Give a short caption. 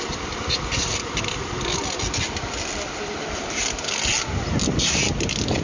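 Plastic-wrapped decoration packets crinkling and rustling as they are handled, with rubbing and knocking of handling noise on the microphone. Faint background chatter runs underneath.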